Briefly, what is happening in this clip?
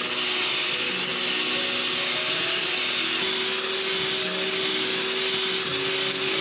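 Electric hand mixer running steadily as its beaters whip egg whites and sugar into stiff meringue.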